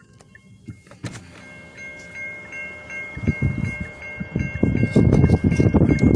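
Railroad crossing warning bell ringing in a fast, steady repeat, coming in clearly about two seconds in, while the gates are down with no train: the crossing signal is malfunctioning. A loud, irregular low rumble builds under it in the second half.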